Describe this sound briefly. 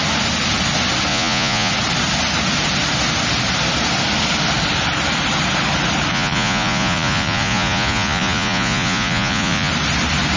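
Automatic rollover car wash spraying water jets over an SUV, a loud, steady hiss of spray.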